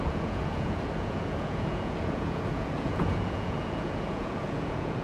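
Interior running noise of an R160 subway car: a steady low rumble of the train on the rails, with a faint whine in the middle and a single light click.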